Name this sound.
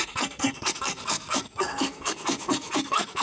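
fox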